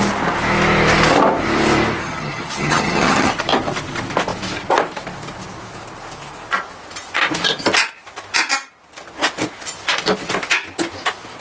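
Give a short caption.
Steel pry bar pulling old nails out of a reclaimed wooden board.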